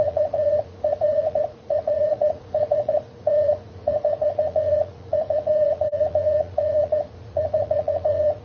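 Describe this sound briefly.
Morse code (CW) signal received on the 20 m band and heard through an Icom IC-7300 transceiver's speaker: a single high beep keyed in quick dots and dashes, with short gaps between words. A steady lower tone and a faint hum run beneath it.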